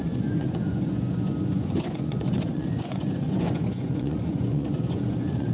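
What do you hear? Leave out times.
A steady low mechanical rumble with a constant hum, and light footsteps on pavement clicking over it.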